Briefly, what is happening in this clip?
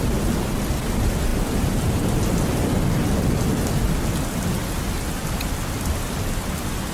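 Steady rain falling.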